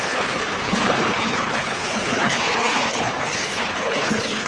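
Ice hockey skates scraping and carving on the ice, with scattered sharp clacks of sticks hitting pucks, in a large indoor rink.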